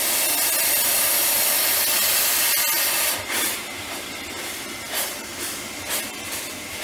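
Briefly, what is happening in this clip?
1920 Huber steam traction engine getting under way.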